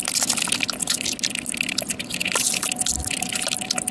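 Close-miked eating sounds: a paperboard fast-food box being handled with sharp little crackles and clicks, then a bite into a fried cheese stick near the end.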